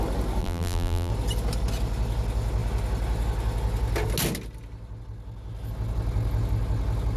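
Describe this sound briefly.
Off-road truck engine idling steadily.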